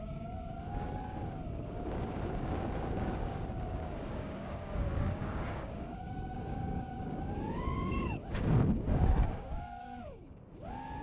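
Onboard sound of a 5-inch FPV racing quadcopter, four brushless motors (Racerstar BR2306S 2700kv) spinning DAL 5045 bullnose props, whining at a steady pitch that rises and falls with the throttle. Near the middle the whine climbs, then drops away under a loud burst of rushing air. It glides down and spools back up a couple of seconds later.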